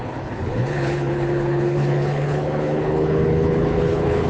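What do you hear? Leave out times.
The Porsche 914/6's 2.7-litre air-cooled flat-six, heard from inside the cabin.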